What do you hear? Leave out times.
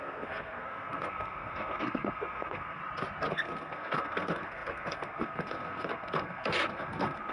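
Scattered light plastic clicks and knocks from handling an opened inkjet printer's mechanism, over a steady high-pitched whine.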